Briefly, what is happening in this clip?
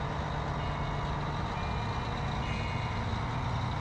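A heavy engine running steadily, a low drone with a constant whine over it.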